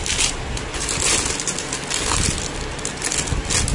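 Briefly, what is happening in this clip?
Clear plastic jewellery pouches crinkling as hands sort through them in a plastic box.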